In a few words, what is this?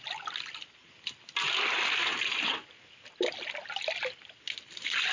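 water splashing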